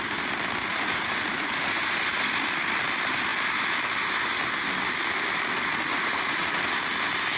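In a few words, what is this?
firework fountain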